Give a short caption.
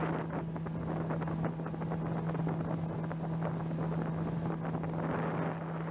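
Boat's outboard motor running at a steady cruising speed under way, one constant engine drone, with wind buffeting the microphone.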